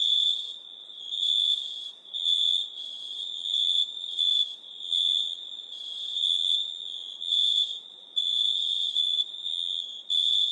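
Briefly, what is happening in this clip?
Insects trilling: one shrill, continuous high note that swells and eases in uneven pulses.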